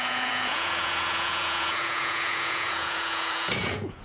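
Cordless drill running steadily as it bores a mounting hole into the hard case under the bracket plate. Its pitch steps up slightly under a second in, and it cuts off suddenly just before the end.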